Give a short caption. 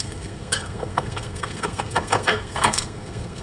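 Screwdriver and small metal telephone parts clicking, tapping and scraping as a vintage magneto telephone's bells, coil and wiring are unscrewed and lifted out of the case. The taps come irregularly.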